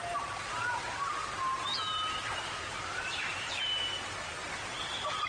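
Steady hiss of falling water with birds calling over it in short whistled notes and slurred phrases, thicker near the end.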